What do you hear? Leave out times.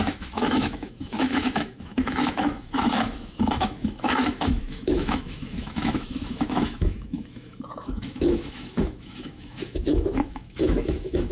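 Pumpkin carving knife sawing through a pumpkin's rind and flesh: runs of short, irregular scraping cuts with brief pauses.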